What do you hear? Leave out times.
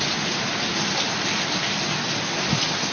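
Steady rain falling, an even hiss of many drops.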